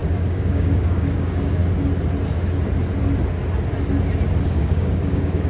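Train running along the track, heard from inside the carriage: a steady low rumble.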